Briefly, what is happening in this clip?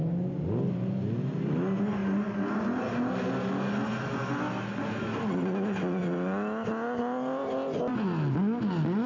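Rally cars' engines driven hard, revving up and down in quick sweeps as the throttle is worked and gears change.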